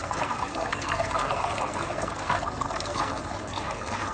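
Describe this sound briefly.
Water running and trickling steadily.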